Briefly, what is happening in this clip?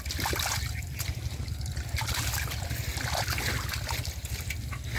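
Hands splashing and groping through shallow muddy water.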